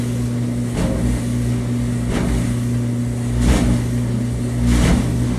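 Kenmore (Frigidaire-built) clothes dryer running empty: a steady motor hum with a knock that repeats about once every second and a half, roughly once per turn of the drum. It is the noisy-running symptom that the owner puts down, more than likely, to a worn rear drum bearing.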